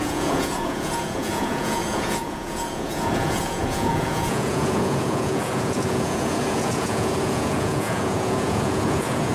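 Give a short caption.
Food-processing plant machinery running.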